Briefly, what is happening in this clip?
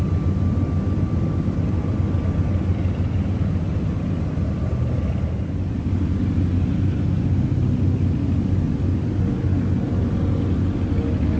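Propeller and Continental O-470 six-cylinder piston engine of a Cessna L-19 Bird Dog running, a steady droning note with a clear pitch.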